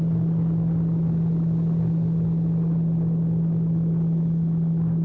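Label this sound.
radio signal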